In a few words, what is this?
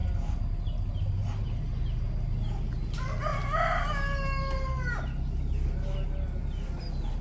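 rooster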